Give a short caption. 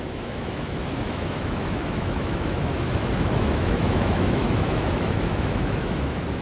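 Large Atlantic waves breaking on the shore in a strong wind.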